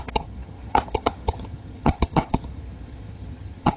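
Sharp clicks in small groups of two or three, about four groups roughly a second apart, over faint room hiss.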